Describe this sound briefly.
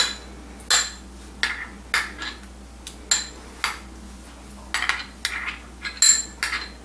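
A metal spoon tapping and scraping against a small glass prep bowl as minced garlic is knocked off it into a slow cooker.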